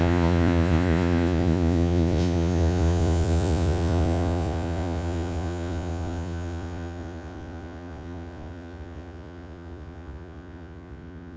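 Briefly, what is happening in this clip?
Diesel locomotives hauling a train of tank wagons pass close by: a deep engine note with a high turbocharger whistle swells as the first locomotive goes by, with the wagons rumbling over the rails.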